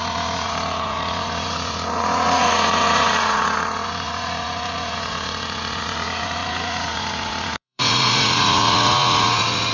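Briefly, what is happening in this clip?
Backpack brush cutter's small petrol engine running at high revs while cutting grass.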